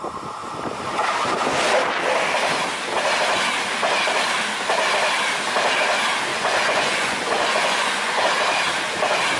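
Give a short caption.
Passenger train passing at speed close by.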